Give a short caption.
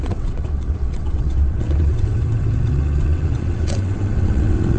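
Cabin noise of a 1995 Nissan Pathfinder WD21 on the road: its 3.0-litre V6 runs under a steady low drone of engine and tyre noise, with the engine running fine on a new timing belt.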